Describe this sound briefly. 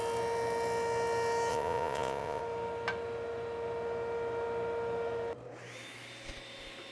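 Grizzly jointer starting up and running with a steady hum, its cutterhead planing a hard maple board in three passes. The first, longest pass is the face of the board and the later two are its edge against the fence, each a rough cutting noise over the motor.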